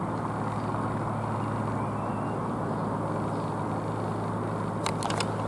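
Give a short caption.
Rockwell Commander 114's single piston engine and propeller droning steadily as the light aircraft flies over, a low even hum.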